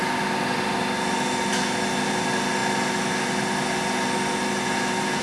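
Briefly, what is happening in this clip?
Electric tilt drive of a Tehag 6000 kg heavy-duty welding positioner running under power, its motor and gearing giving a steady hum with several fixed tones as the faceplate tilts slowly over.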